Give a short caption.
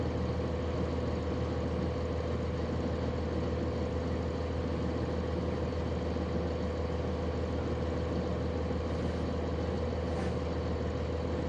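Cummins ISC inline-six diesel engine of a 1999 Nova Bus RTS, heard from on board the bus, running steadily as a constant low drone with a steady whine above it. A few light clicks come through at times.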